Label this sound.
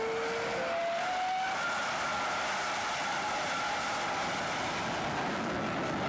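jet engine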